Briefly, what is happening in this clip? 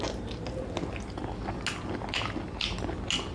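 Close-miked eating sounds: a man chewing mutton curry and biting meat off a mutton bone, with many irregular sharp mouth clicks.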